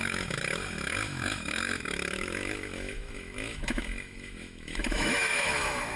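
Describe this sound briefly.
Honda CR250 two-stroke dirt bike engine revving up and down hard under load on a steep rocky climb, with clattering and scraping of loose rock.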